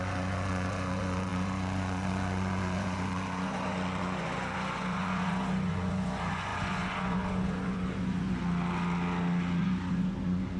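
Airboat's engine and air propeller running steadily under power, the hull driving across grass.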